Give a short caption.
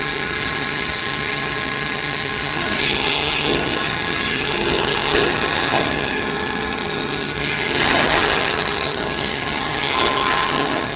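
Thalmann ZR series sheet-metal long folder running through a fold cycle to bend a tight corner.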